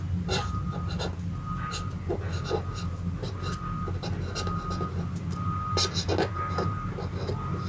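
Felt-tip marker writing on paper: quick, irregular scratchy strokes as words are lettered, over a steady low hum.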